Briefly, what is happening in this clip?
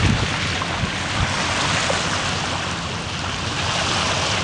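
Water rushing along a sailboat's hull and wind buffeting the microphone as the boat moves through calm sea, over a low steady drone from the boat's engine.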